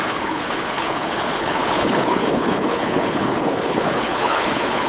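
Steady, loud rushing noise of an off-road SUV driving along a dirt track.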